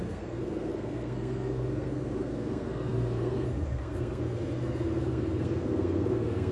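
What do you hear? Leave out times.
Steady low rumble that slowly grows louder.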